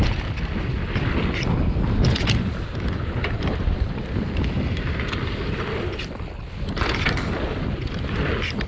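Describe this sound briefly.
Wind buffeting a chest-mounted action camera's microphone while a mountain bike rolls fast down a dirt trail, with steady tyre and trail rumble and frequent sharp knocks and rattles from the bike over bumps.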